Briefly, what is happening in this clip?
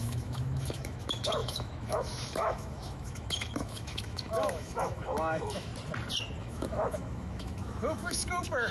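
Pickleball rally.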